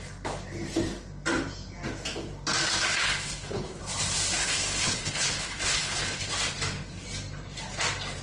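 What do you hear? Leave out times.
Kitchen handling sounds: scattered knocks and clatters of things being moved.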